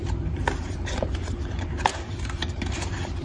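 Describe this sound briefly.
Small cardboard box being opened by hand: scattered light clicks and scrapes of the paperboard flap and paper insert.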